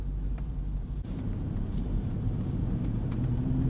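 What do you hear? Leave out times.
Inside a BMW's cabin: the engine runs steadily.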